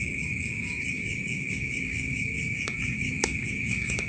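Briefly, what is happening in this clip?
Crickets chirring steadily on one high note.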